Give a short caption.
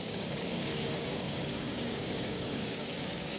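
Several riding lawn mowers' small engines running together in a steady drone, their pitch drifting up and down a little as they drive.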